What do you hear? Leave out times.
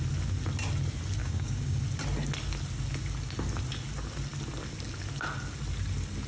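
Banana-and-wheat-flour fritters deep-frying in hot oil with a steady sizzle, and a few light knocks of a metal utensil against the pan as the balls are turned, the sharpest one late on.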